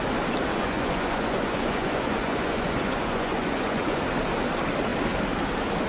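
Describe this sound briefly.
Shallow river rapids rushing steadily over stones, a continuous loud wash of water.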